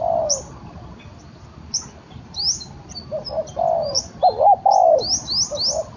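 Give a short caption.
Spotted doves cooing: bouts of short, low, evenly repeated notes.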